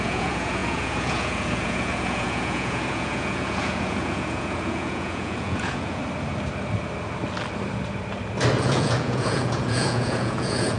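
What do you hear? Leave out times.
A Ford F-150 pickup idling steadily.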